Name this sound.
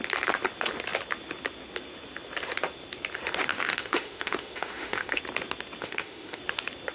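foil bag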